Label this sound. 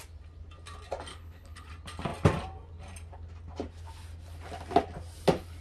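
hand tools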